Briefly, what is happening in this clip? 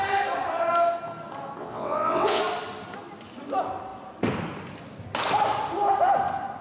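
Kendo fencers' bamboo shinai striking armour and each other in sharp cracks, each strike met with loud kiai shouts.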